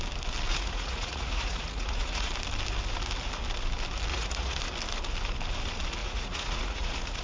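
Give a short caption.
Heavy rain on a 2010 Toyota Camry, heard from inside the cabin, over the steady hiss of tyres on a wet highway.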